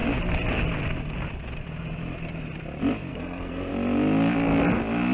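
KTM 350 EXC-F's single-cylinder four-stroke engine running under way on a dirt track. It eases off about one and a half seconds in, then opens up again from about three and a half seconds in, revving up in several rising pulls with short breaks between.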